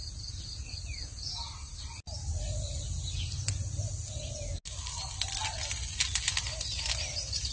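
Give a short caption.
Rural outdoor ambience with birds calling and chirping in scattered short phrases over a steady background hiss.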